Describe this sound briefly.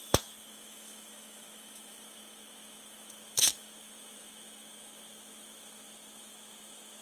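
TIG welding arc brazing cast brass at low amperage.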